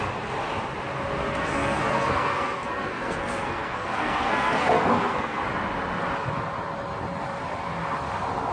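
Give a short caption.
Pit-type car parking lift running as its platform lowers a car into the pit: a steady mechanical hum over outdoor background noise.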